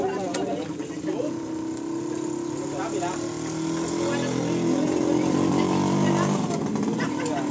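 Indistinct chatter of people gathered close by, with a motor vehicle engine running steadily nearby, most prominent through the middle and later part.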